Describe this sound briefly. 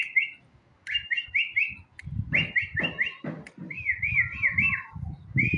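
A man whistling with his mouth as a recall call to a young pigeon.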